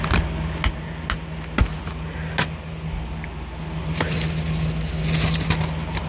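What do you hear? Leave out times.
Plastic Blu-ray cases being handled.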